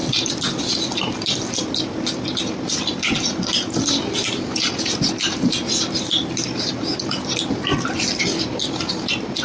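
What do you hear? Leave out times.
Close-miked wet chewing and lip smacks of people eating veg fried rice and Manchurian gravy by hand, with many small clicks and squishes of fingers in the rice.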